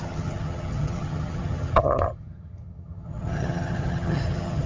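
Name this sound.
hum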